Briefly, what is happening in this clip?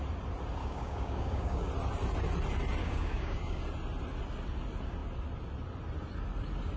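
Steady road and wind noise from a moving car driving past a convoy of heavy trucks.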